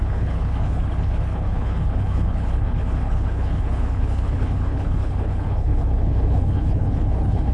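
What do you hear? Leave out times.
Diesel engine of a 1992 Ford LTL9000 dump truck idling steadily, heard from inside the cab.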